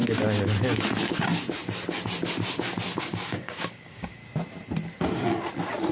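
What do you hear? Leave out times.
Squeaking and rubbing of small hands on an inflated rubber balloon.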